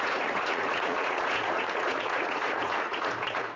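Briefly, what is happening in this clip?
Audience applauding.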